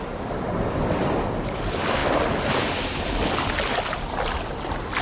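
Surf washing up over a pebble beach, the rush of water swelling about one and a half seconds in, with a few short splashes or clicks in the wash.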